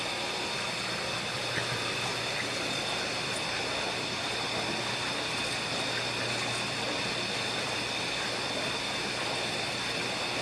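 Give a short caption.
Water gushing steadily from a hose into a plankton filter net standing in a tub of water, as rotifers are filtered out, over a steady low motor hum.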